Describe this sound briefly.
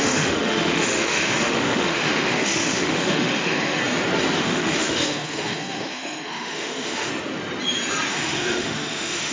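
Double-stack intermodal well cars rolling past on steel rails: continuous wheel rumble and clatter. A thin, high wheel squeal is held through the later part.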